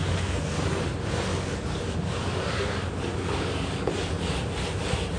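Whiteboard eraser wiping marker writing off a whiteboard in repeated rubbing strokes.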